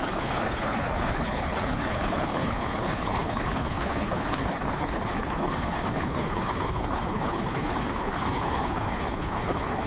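Muddy floodwater pouring through a dam's spillway gates: a loud, steady rushing of water.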